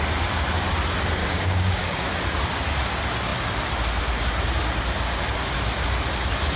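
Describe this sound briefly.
Many fountain jets spraying and falling back into the basin: a steady rush of splashing water.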